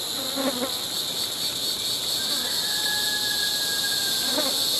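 A steady, high-pitched insect chorus. About halfway through, a faint thin whistle holds one pitch for about two seconds.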